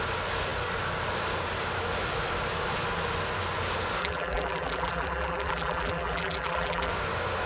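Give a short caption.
Hay bale elevator running, its chain conveyor clattering steadily as bales are carried up into the mow.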